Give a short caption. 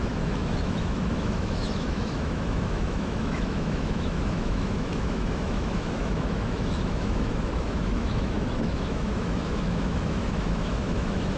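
Steady rush of a fast-flowing river current over rock.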